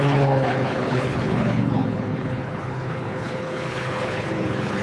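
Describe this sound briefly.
A stream of motorcycles passing close by one after another, each engine note swelling and changing pitch as the bike goes by, with no break between them.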